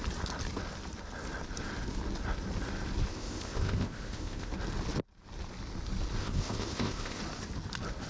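Mountain bike tyres rolling fast over a dirt trail, with the bike clicking and knocking over bumps and wind buffeting the action-camera microphone. A sharp knock about five seconds in is followed by a brief cutout of all sound.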